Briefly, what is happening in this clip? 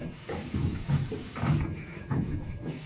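Automatic KN95 mask production line running.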